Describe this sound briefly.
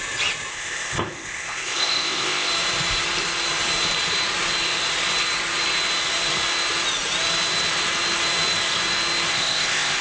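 Ryobi cordless drill spinning a ball-type glaze-breaker hone inside the main bore of a tandem brake master cylinder, with tap water running into the bore. After a couple of knocks.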